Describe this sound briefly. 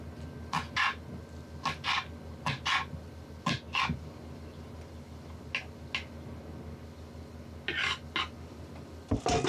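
Knife chopping green onions on a cutting board, quick sharp taps in irregular runs for most of the first two-thirds.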